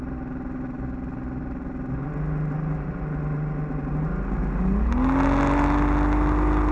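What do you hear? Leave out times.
Bass boat's outboard motor running at low speed.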